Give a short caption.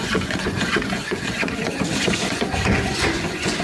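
Hand-cranked wooden linkage model, a crank wheel driving a bolted wooden leg and fin, rattling and clicking continuously as it is turned, its loose wooden joints knocking.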